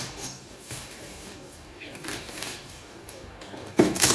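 Cardboard box being opened: the flaps rustle, and blue scissors cut through the packing tape, with a louder run of cutting and scraping about three and a half seconds in.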